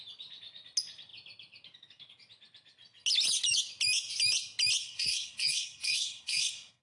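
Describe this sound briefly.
Lovebird's ngekek.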